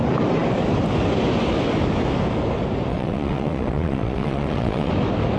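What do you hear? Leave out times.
Wind rushing over the parachutist's microphone during the descent under canopy, a steady loud rush.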